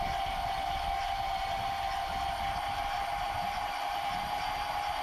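Electric deep-drop fishing reel whining steadily as it winds a fish up from deep water, over a low rumble.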